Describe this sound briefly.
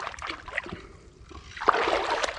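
A hooked carp thrashing at the surface in shallow water.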